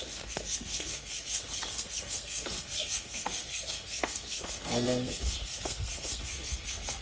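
Bicycle tyre being pumped up with a hand pump: quick, even strokes of air hissing through the pump.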